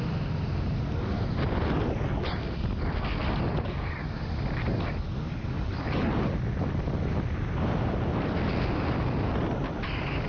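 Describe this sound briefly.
Two-stroke stand-up jet ski running hard, a steady engine drone whose revs rise and fall a few times, over the rush of spray and wind.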